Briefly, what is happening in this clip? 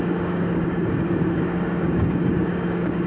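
Vehicle engine and tyres heard from inside the cab while cruising at a steady highway speed: a constant low drone that neither rises nor falls, over steady road noise.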